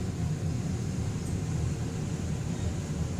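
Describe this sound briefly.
Steady low rumble inside a traction elevator cab.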